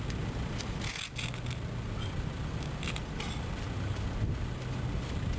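Steady low outdoor rumble of wind and road traffic on the camera microphone, with a few short knocks and scrapes, the loudest about a second in.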